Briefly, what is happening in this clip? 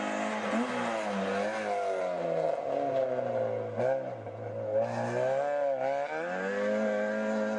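Small hatchback race car's engine at high revs, its pitch climbing and dipping several times as the driver accelerates, shifts and lifts between turns.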